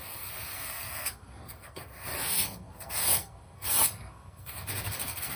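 Compressed charcoal stick scraping across newsprint in shading strokes, darkening a core shadow: a faint steady scratchy rub at first, then three short, louder strokes between about two and a half and four seconds in.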